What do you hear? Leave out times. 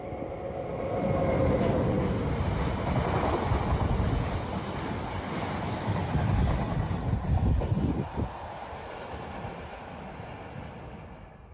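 Freight train hauled by an SNCF BB 26000-class dual-voltage electric locomotive passing at speed, its flat wagons running by close below.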